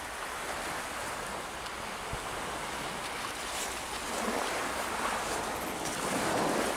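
Baltic Sea surf washing onto a sandy beach: a continuous rush of breaking waves that swells louder twice in the second half.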